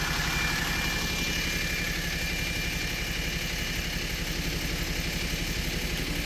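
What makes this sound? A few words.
bus engine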